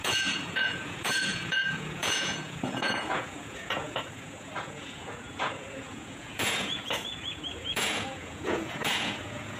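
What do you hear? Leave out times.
Hammer striking a steel plate laid over a bush, driving the bush into the front bore of a Mahindra 575 DI tractor's front axle.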